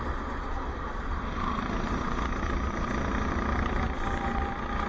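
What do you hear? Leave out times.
Go-kart engine heard from onboard the kart, its pitch climbing along the straights and dropping back into the corners several times, over a steady low rumble.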